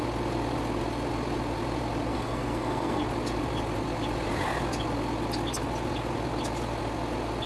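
Hands working yarn with a crochet hook: a few faint, scattered ticks and a brief soft rustle over a steady low background hum.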